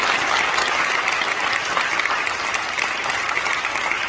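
Audience applauding: many hands clapping together in a loud, steady ovation.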